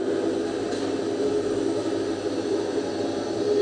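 Steady background noise with a faint hum, no speech, heard through the microphone during a pause in the talk.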